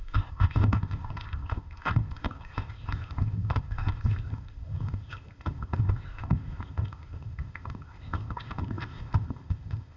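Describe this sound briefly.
Kayak paddling with a double-bladed paddle, picked up by a chest-strapped camera.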